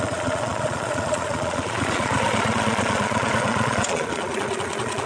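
Gator-Tail GTR 23 surface-drive mud motor running steadily in reverse. A single sharp click comes about four seconds in, as the forward/reverse shift lever is worked.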